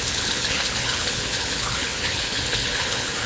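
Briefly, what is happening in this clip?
Cubed chicken frying in oil in a wok, sizzling with a steady hiss and faint crackles.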